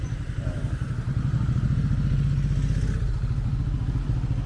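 A motorbike engine running close by, its low, fast-pulsing note getting louder about one and a half seconds in and holding there.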